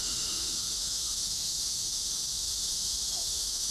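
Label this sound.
insects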